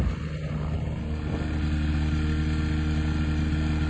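Kawasaki 440 two-stroke twin engine of an Airbike ultralight running steadily with its propeller turning, a little louder from about one and a half seconds in.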